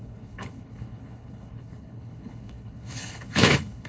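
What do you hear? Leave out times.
Scattered clicks and knocks from hands working a pickup's plastic interior door trim panel.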